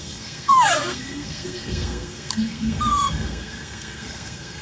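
Baby macaque whimpering: a loud cry that falls in pitch about a second in, then a short, higher call about three seconds in.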